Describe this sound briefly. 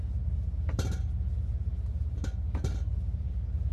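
A steady low rumble runs throughout.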